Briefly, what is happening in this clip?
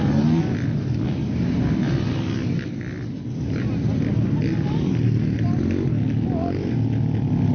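Several dirt-bike engines running and revving, rising and falling in pitch, with people's voices mixed in.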